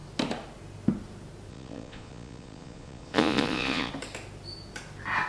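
Thermomix's selector dial being turned to set the cooking time: a few faint, separate clicks, a louder rustling sound of about a second around three and a half seconds in, and a short high beep near the end.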